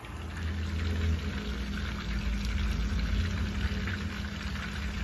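Mojarra fish, breaded fillets and whole fish, frying in hot oil in pans: a steady sizzle over a low rumble.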